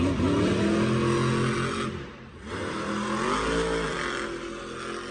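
Monster truck's supercharged V8 engine revving twice. Each time the pitch climbs and holds, with a brief drop in between about two seconds in.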